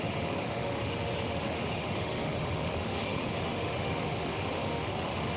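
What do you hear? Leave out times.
A MAN NL323F A22 diesel bus on the move, heard as a steady rumble of engine and road noise. A few sharp rattles from the body and fittings cut through it.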